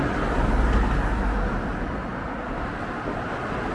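Steady rolling rumble of a Onewheel GT electric board's tyre on a concrete sidewalk, mixed with wind across the microphone, heaviest between about half a second and two seconds in.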